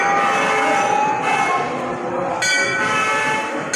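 Hanging metal temple bells struck by hand, about four strikes, each leaving a long ringing tone that overlaps the next.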